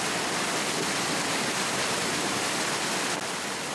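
A small waterfall cascading over rocks: a steady rush of falling water.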